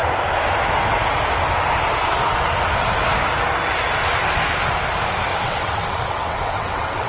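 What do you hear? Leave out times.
Electric motor and propeller of a small RC trainer airplane whining as it comes down for a low pass, over a steady rushing background.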